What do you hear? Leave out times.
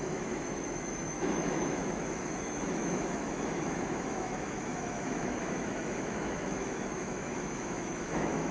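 Moscow metro train pulling out of the platform, its cars running past close by with a steady rumble of wheels on rail.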